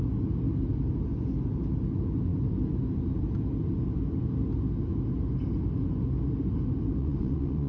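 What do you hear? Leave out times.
Steady cabin noise inside a Boeing 737-900ER in descent: a deep, even rumble of the CFM56-7B engines and rushing air, with a faint steady whine above it.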